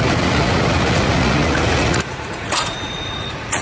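Steady airfield background noise with a low hum stops abruptly about halfway through. Two sharp clicks follow, about a second apart.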